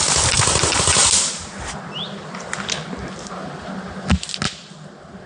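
Brief rustling, then two sharp airsoft gun shots about a third of a second apart.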